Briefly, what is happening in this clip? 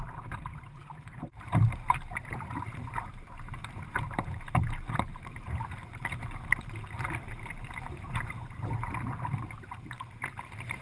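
Water splashing and slapping against a kayak hull next to the microphone as the kayak is paddled, with many small irregular ticks and splashes.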